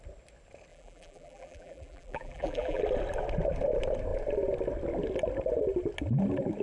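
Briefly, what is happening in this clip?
Water gurgling and sloshing around a camera held just under the sea surface, heard muffled underwater.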